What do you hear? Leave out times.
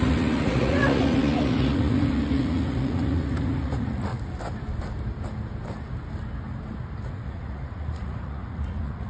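Heavy work truck's engine running with a steady hum.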